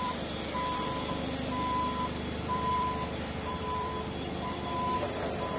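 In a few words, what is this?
forklift beeper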